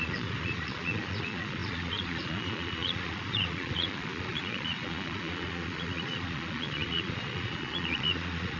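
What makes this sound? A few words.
bulbul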